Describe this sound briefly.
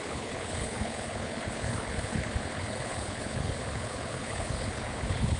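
Steady rush of flowing stream water.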